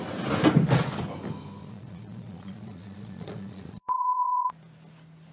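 A short burst of noise about half a second in, then a single steady high beep lasting about half a second about three and a half seconds in, a pure tone edited in between clips.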